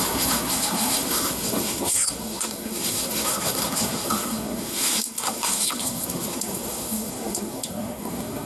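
Japanese plane (kanna) blade rubbed on a wet whetstone: wet scraping with water dripping, and a few sharp clicks of steel on stone, the loudest about four and a half seconds in.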